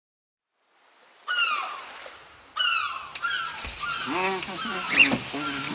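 Two loud, falling bird cries about a second apart come out of silence, followed by a quick run of shorter calls and cries over a faint low hum.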